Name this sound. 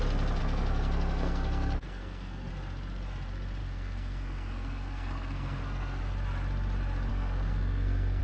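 tractor engine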